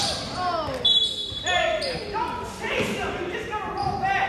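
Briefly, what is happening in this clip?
A basketball being bounced on a hardwood gym floor, with players' and spectators' voices echoing in a large gym.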